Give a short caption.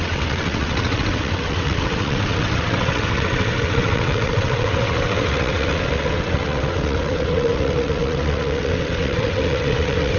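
Engines of small vintage farm tractors running steadily as they pull plows through a field.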